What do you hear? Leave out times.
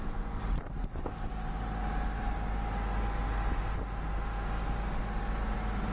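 Lobster boat's engine running steadily under way at harbour speed, a constant low drone heard from inside the wheelhouse.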